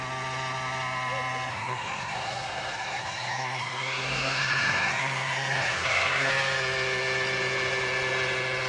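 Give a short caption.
Century 800-size gas-powered RC helicopter in flight, its small gasoline engine and rotor running steadily.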